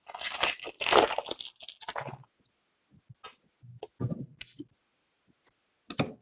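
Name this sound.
card pack wrapper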